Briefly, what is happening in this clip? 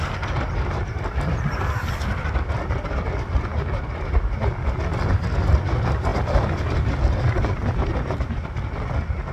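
Electric scooter riding over asphalt: a steady low rumble from its small wheels, with many small knocks and rattles as it runs over the road surface.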